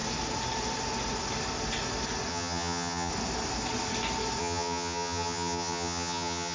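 Steady machine hum and noise with a faint steady tone, from the cooling units of the drink vending machines standing beside the capsule machine. Two faint clicks sound about one and a half and three and a half seconds in.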